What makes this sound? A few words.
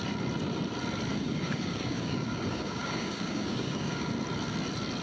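boat motor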